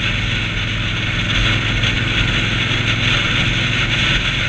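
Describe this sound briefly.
Indian Scout motorcycle's V-twin engine running steadily at highway cruising speed, with constant wind noise rushing over the microphone.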